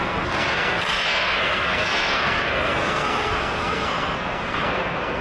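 Ice hockey skate blades scraping and carving hard on the ice close to the net, in several hissing strokes that start about half a second, one second and one and a half seconds in, with a thud or two of stick and puck.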